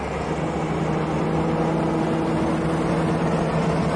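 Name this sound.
bulldozer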